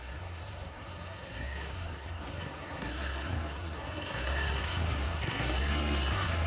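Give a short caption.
Hero XPulse 200 4V's single-cylinder engine running at low revs in uneven pulses of throttle as the bike picks its way down a rocky bank into a stream. It grows steadily louder as it comes closer.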